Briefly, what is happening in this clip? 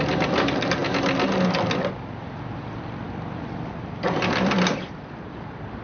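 Anchor windlass hauling in anchor chain: a steady motor hum under a fast even rattle of links.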